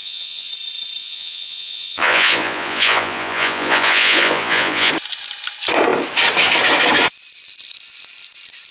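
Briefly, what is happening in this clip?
Sandpaper rubbing on wood as a scalloped wooden strip is sanded by hand: stretches of rubbing.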